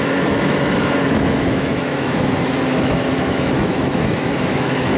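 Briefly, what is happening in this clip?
A vehicle's engine running steadily while under way, its pitch drifting up and down a little, with wind noise rushing over the microphone.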